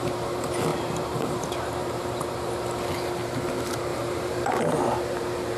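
LEGO plastic clicking and tapping faintly as a small brick-built robot figure is handled and set upright on a LEGO baseplate, with one louder knock about four and a half seconds in. A steady faint hum runs underneath.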